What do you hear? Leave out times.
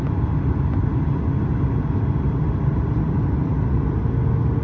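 Cabin noise inside a Boeing 737 MAX 8 on descent: a steady low rumble of airflow and the CFM LEAP-1B engines, with faint humming tones that fade in and out.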